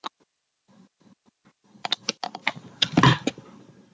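Light clicks and taps of a stylus writing on a tablet: a couple of faint ticks at the start, then a quick cluster of taps about two seconds in, with one louder knock among them.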